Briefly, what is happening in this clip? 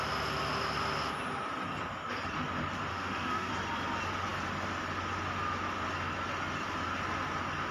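Inside a bus driving on a rain-wet road: steady engine running and tyre hiss.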